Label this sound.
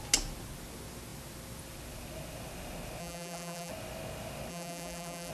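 cooling fan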